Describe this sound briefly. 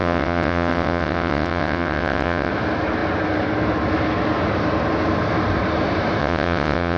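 Tugboat's diesel engine running steadily as it moves a barge along, a constant unbroken drone with a faint steady hum in it.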